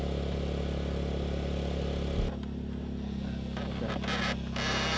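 A steady, even motor hum at an unchanging pitch. About two and a half seconds in it drops, and bursts of rough rustling noise come and go, loudest near the end.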